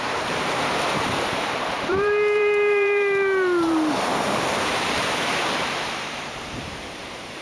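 Ocean surf breaking and washing up the beach, with wind on the microphone. A little over one and a half seconds in, a voice holds one long note for about two seconds, falling in pitch as it ends.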